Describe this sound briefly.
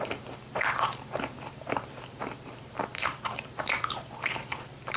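Close-miked chewing of a fresh-cream mocha bun.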